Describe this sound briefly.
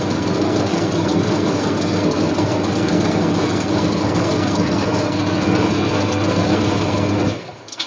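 Boxford lathe running with a knurling wheel pressed into the turning bar, rolling a diamond knurl onto its edge.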